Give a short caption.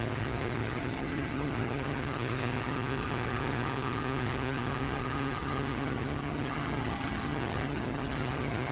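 Pro Stock dirt-track stock car's engine at racing speed, heard from inside the cockpit over a loud rushing noise. Its pitch drops and climbs back several times as the driver lifts off and gets back on the throttle lap after lap.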